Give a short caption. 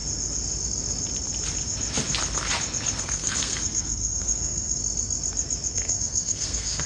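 Night insects, crickets, trilling continuously in a high, rapidly pulsing chorus, with scattered soft crackles and rustles.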